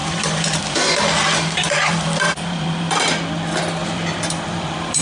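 Metal spatula scraping and knocking against a frying pan as sautéed onions are scraped out, in irregular strokes about every second, over a steady low hum. The loudest clatter comes near the end.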